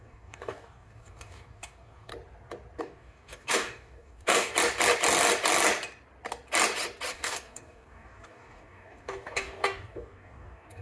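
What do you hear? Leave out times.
Cordless DeWalt impact driver hammering on the bolt that holds the bevel gear and shaft in a Simplicity bevel gearbox, backing it out.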